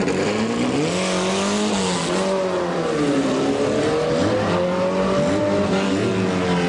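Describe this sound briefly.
Racing car engines revving hard over and over.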